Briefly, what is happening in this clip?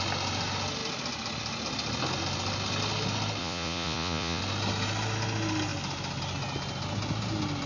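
Diesel engines of a JCB 3DX backhoe loader and a tractor running, with the engine speed rising and falling as the loader works.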